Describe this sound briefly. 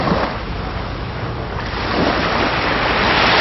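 Gentle surf washing over a sandy beach.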